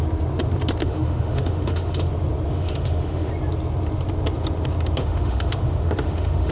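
Small, irregular metallic clicks and ticks as a screwdriver bit turns the stock screws into a helmet's visor base plate, over a steady low background hum.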